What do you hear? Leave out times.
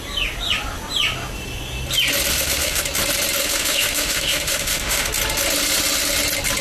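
Industrial single-needle lockstitch sewing machine stitching a band collar onto a garment's neckline.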